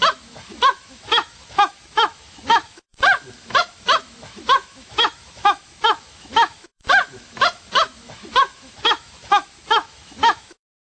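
An animal's call repeated about twice a second, each call short and falling in pitch. The calls break off briefly every four seconds or so and stop abruptly about ten and a half seconds in.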